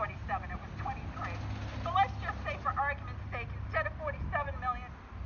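A woman speaking through a handheld megaphone, over a steady low rumble of road traffic.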